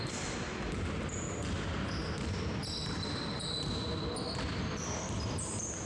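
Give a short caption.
Basketball players' sneakers squeaking sharply on a sports-hall floor, many short squeaks one after another, mixed with knocks of the ball bouncing and running footsteps.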